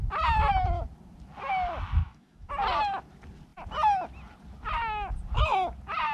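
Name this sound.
bird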